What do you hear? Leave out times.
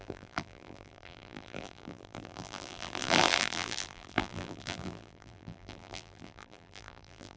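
Footsteps and small clicks on a concrete step.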